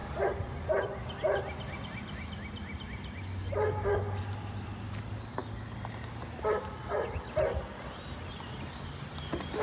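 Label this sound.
dog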